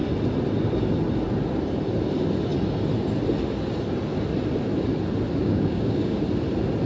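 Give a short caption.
Streetcar running along its rails, a steady rumble of wheels on track mixed with road noise.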